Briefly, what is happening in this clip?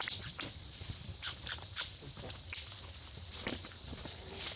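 Forest ambience: a steady high-pitched insect drone, with scattered short clicks and chirps.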